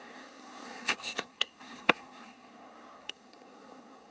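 Footsteps through dry grass and brush, with a cluster of sharp cracks and crackles of twigs and branches about a second to two seconds in and one more snap a little past three seconds.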